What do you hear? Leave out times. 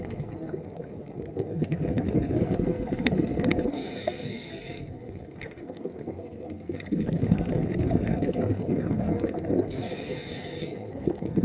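Scuba diver breathing through a regulator underwater.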